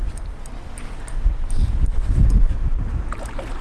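Wind rumbling on the microphone, loudest around the middle, mixed with water splashing as a large hooked pike thrashes at the surface close to the bank.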